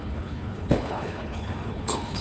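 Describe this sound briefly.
Tennis ball impacts on a hard court.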